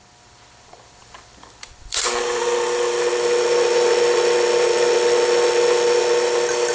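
Electric hand mixer switched on with a click about one and a half seconds in, then running at a steady hum as its beaters whip egg whites into meringue.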